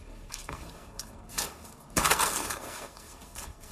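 Lime putty and sand being mixed by hand in a plastic bucket for a lime plaster: soft, gritty scraping and squishing, with one louder scrape a little past two seconds in.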